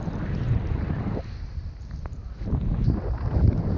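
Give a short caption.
Wind buffeting a camera's microphone as a skier glides down through deep fresh powder, with the skis swishing through the snow.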